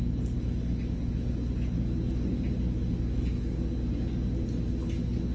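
A steady low hum, with a few faint soft ticks over it.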